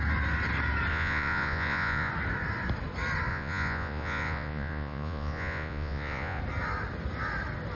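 A flock of crows cawing: a dense, overlapping chorus at first, then separate caws in quick succession, about two a second, from about three seconds in.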